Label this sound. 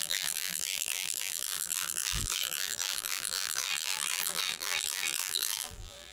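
rubbing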